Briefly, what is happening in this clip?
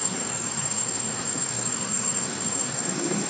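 Steady outdoor ambience: a continuous high, thin insect drone over a low, distant engine-like hum.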